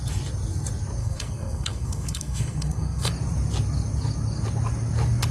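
A person chewing grilled squid close to the microphone, with irregular sharp mouth clicks, over a steady low rumble.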